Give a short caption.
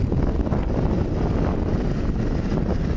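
Fendt 926 tractor running steadily as it pulls a Bergmann manure spreader across the field.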